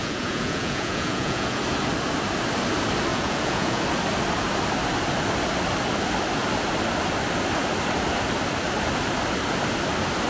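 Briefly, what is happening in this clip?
Steady rush of flowing water, growing gradually louder.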